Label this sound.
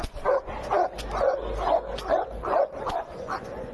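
dog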